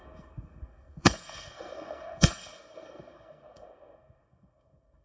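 Two shotgun shots about a second apart, fired at a pair of clay targets, each report echoing and dying away over the field.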